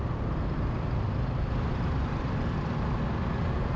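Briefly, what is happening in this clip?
Steady city traffic noise heard from a vehicle riding along the street: a continuous rumble of engines and tyres on the road.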